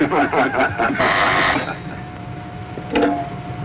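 Several men laughing together, dying away after a couple of seconds; about two seconds in a faint steady tone begins and holds over a low background hum.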